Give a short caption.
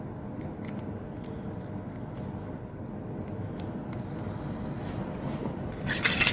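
Aerosol spray can sprayed in bursts.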